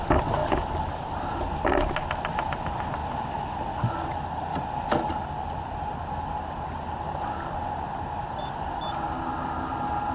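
Water washing along the hull of a First 30 sailboat under sail. A sharp knock comes near two seconds in, followed by a quick run of clicks, with smaller knocks before and after.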